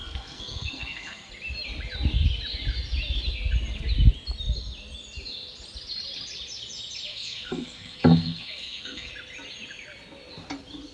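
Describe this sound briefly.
Birds chirping busily with many short, quick notes, over a low rumble and a few brief, louder low sounds.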